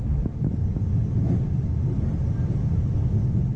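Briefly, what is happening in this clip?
On-board running noise of a 25T passenger coach: a steady low rumble of the wheels on the rails, with scattered clicks and knocks from the track.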